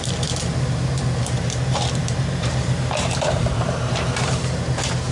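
Handling noise from a cardboard outlet box being opened and a small plastic bag of screws being taken out: scattered soft rustles and clicks, with a couple of sharper knocks a little past three seconds in, over a steady low hum.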